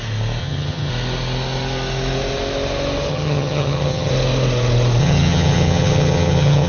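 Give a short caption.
Semi tractor's diesel engine at full power under heavy load, dragging a weighted pulling sled.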